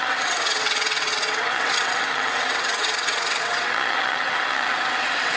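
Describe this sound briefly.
Wood lathe running while a hand turning chisel cuts into a spinning wooden sofa-leg blank: a steady motor hum under a continuous scraping hiss of steel on wood. The pitch of the cut wavers as the tool moves along the work.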